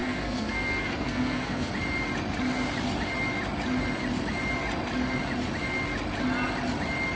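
Leapion CO2 laser engraver raster-engraving stone: the laser head's stepper motors whine as the head sweeps back and forth, the pitch switching in an even rhythm about once a second with each pass, over a steady rushing noise.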